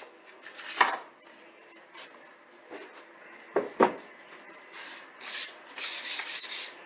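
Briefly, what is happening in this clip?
Hand sanding the painted face of a cabinet door.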